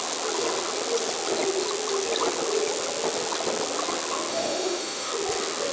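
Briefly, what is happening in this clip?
Swimming-pool water heard through a submerged camera: a steady muffled hiss with a constant high-pitched whine and faint wavering tones.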